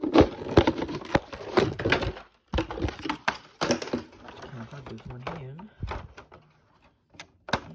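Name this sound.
plastic packaging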